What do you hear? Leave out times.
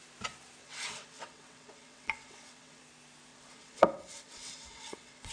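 Wooden rolling pin knocking and rolling on a worktop as croissant dough is rolled out.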